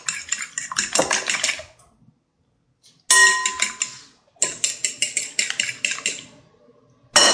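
A fork beating eggs in a glass mixing bowl. The tines click rapidly against the glass, about six strokes a second, in bursts with short pauses. A few louder clinks leave the glass bowl ringing.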